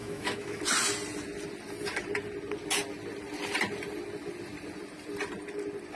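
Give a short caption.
Shovelfuls of cement-gravel mix being scraped up and dumped into the mould of a cinder-block machine.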